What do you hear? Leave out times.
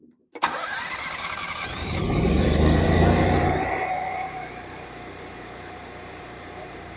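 Cummins 20 kW air-cooled home standby generator's engine starting.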